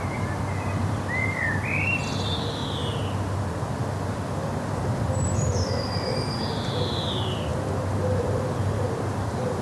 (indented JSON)
{
  "title": "Morgan Road, Reading, UK - The birds singing between the growls of the cars",
  "date": "2017-04-04 18:25:00",
  "description": "As I was walking up Kendrick Road of a fine spring evening, I noticed the air was thick with lovely birdsong so I stopped to listen. There is a wide road to the right of where I'm stood here, through which you can hear individual cars and lorries passing sporadically, with pauses in between where the resident birds can be heard singing out their wee hearts. Along with the occasional police siren. Recorded with my trusty Edirol R-09.",
  "latitude": "51.45",
  "longitude": "-0.96",
  "altitude": "62",
  "timezone": "Europe/London"
}